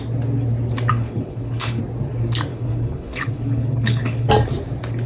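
A person chewing a jelly bean, with scattered irregular mouth clicks and smacks over a steady low hum.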